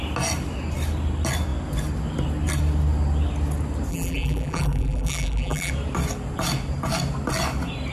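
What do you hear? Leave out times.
Kitchen utensils clicking and scraping against a dish while food is worked.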